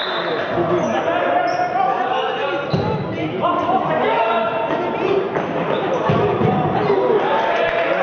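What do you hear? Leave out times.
Futsal ball being kicked and bouncing on a wooden sports-hall floor, with players' shouts echoing through the hall.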